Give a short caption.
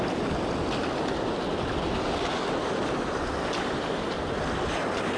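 Small waves breaking and washing through shallow seaweed-covered rocks, with wind buffeting the microphone; a steady rush of surf with no let-up.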